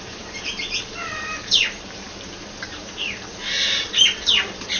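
Battered bread slices deep-frying in hot oil with a steady low sizzle. Birds chirp over it several times in short falling calls, and these chirps are the loudest sounds.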